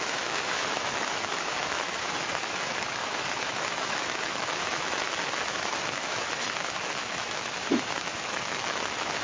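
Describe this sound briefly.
Heavy rain beating steadily on a tent's fabric, heard from inside.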